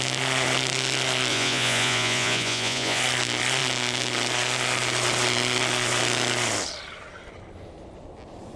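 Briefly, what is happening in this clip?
String trimmer run at full speed.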